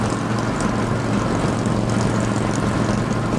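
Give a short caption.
Highway traffic noise while travelling at speed alongside motorcycles.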